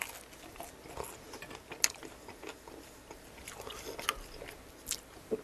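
Close-up chewing of a mouthful of sauce-dipped pizza crust: soft, wet mouth sounds with a few sharp clicks.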